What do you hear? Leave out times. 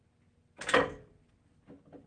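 Camshaft being wiggled and slid out of a Ford 272 Y-block V8: a string of irregular light metallic clicks and knocks as it is worked back and forth in its bearings.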